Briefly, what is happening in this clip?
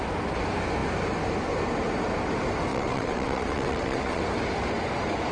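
Class 45 diesel-electric locomotive's Sulzer 12LDA28 twin-bank diesel engine idling steadily while the locomotive stands at the platform.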